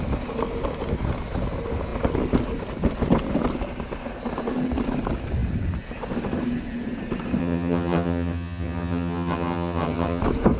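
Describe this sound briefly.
Mountain bike rolling fast down a dirt singletrack: the tyres rumble over packed dirt and leaf litter, and the bike rattles and knocks over bumps, with a faint hum that comes and goes.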